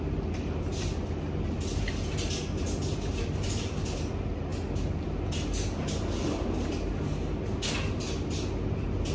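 Dragon fruit being chewed close to the microphone, with irregular crisp crunches from its small seeds, over a steady low hum.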